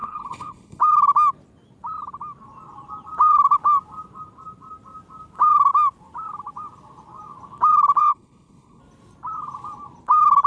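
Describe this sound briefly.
Local zebra dove (perkutut) singing vigorously.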